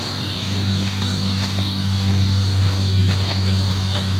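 Insects chirring steadily in woodland, over a low steady hum, with faint scattered crackles through it.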